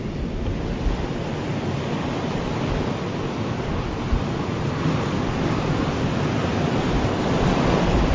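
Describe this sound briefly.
Ocean surf breaking and washing up over the shore.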